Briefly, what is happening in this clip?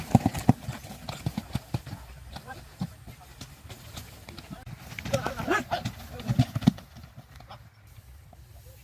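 A horse-drawn cart laden with paddy straw moving over dry, rough ground.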